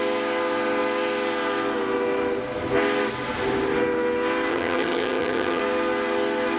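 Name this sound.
steam whistle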